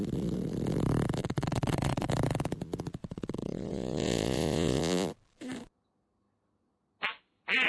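A long, loud, rapidly fluttering fart sound lasting about five and a half seconds, its pitch wavering as it goes, then a short burst. Another loud sound starts near the end.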